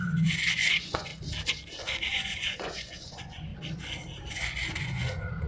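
Handling noise: rubbing and rustling with a few light clicks as the camera is moved and the air conditioner's plastic remote control is picked up.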